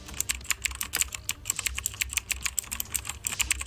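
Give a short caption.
Rapid, continuous keyboard typing.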